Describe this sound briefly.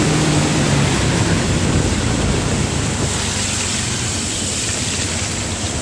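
Scooter engine hum with a steady rush of wind and tyres on a wet road, heard from on board while riding in the rain.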